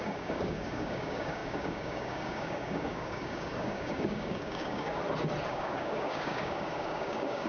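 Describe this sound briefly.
Running noise inside the passenger car of a KiHa 185 series diesel railcar under way: a steady rumble with occasional faint rail-joint clicks.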